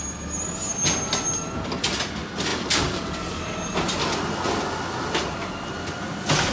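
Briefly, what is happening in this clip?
Automated side-loader garbage truck: its diesel engine runs and changes pitch as the truck creeps up to the curb, with several sharp air-brake hisses.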